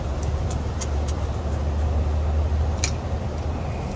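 Needle-nose pliers clicking on the metal spade terminals of an air compressor motor's start capacitor as its wire connectors are worked off: a few light ticks, the sharpest about three seconds in, over a low steady background rumble.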